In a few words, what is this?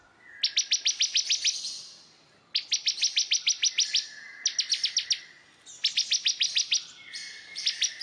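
prinia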